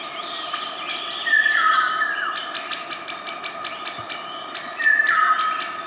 Wyspa Sobieszewska, Gdańsk, Poland - Las ranek
Las ranek rec. Rafał Kołacki
8 June 2015, 04:35